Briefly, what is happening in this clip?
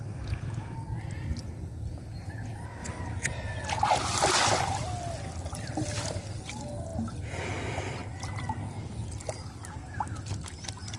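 Silver carp flapping and thrashing in shallow water crowded inside a seine net: a continual sloshing and trickling with scattered sharp splashes.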